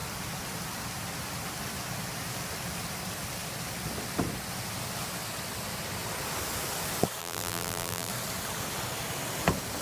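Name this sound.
ambient noise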